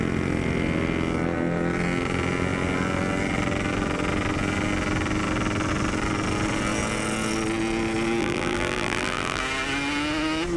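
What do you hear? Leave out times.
Yamaha RX-King 135 cc two-stroke single running through its standard-style Packing Power exhaust while riding. It revs up steadily through the gears.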